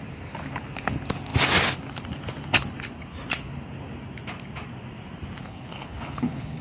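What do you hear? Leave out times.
Footsteps and handling on a flat roof's gritty, debris-strewn surface: scattered crunches and clicks.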